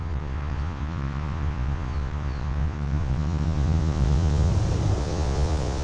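Wind buffeting the microphone: a steady low rumble with a rushing noise that grows louder about halfway through.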